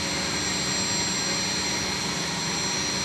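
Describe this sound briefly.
Steady drone of running machine-shop machinery around a CNC machining centre: an unchanging hum with several fixed whining tones, all even in level, with no cutting or other sudden sounds.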